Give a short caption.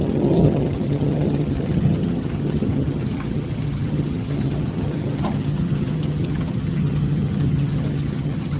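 Thunder rumbling in long rolls that swell and fade several times, over steady rain with scattered drops ticking close by.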